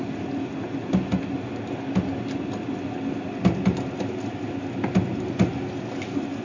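Metal spoon clacking against a pot as chicken keema loosened with milk and water is stirred. There are about seven scattered knocks over a low steady hum.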